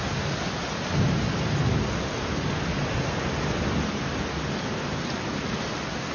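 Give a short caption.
Thunderstorm: steady rain with rolling thunder.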